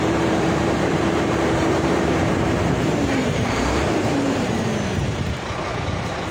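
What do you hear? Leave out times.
A heavy diesel truck engine running, about 400 horsepower.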